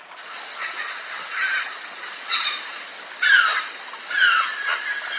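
Grey heron calling: a series of short calls, about one a second, each dropping a little in pitch, over a faint steady hiss.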